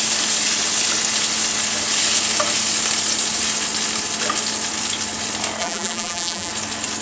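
Leftover vegetable oil and butter sizzling in a frying pan on the stove, a steady hiss that slowly dies down.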